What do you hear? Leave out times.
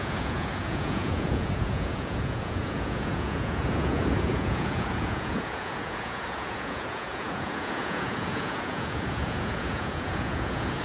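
Flood-swollen Koshi River water pouring through the open gates of the Koshi Barrage.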